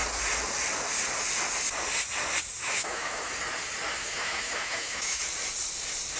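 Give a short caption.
Airbrush spraying paint onto a small 3D-printed fishing lure.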